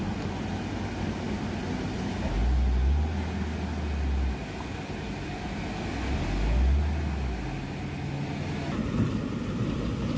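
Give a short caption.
Heavy diesel trucks labouring up a steep, wet hairpin climb: a deep engine drone that swells and fades several times, mixed with motorcycle engines and general road traffic.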